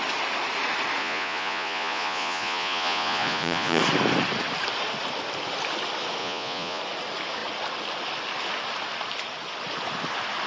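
Small sea waves washing over a rocky shore: a steady hiss of moving water that swells briefly about three and a half seconds in.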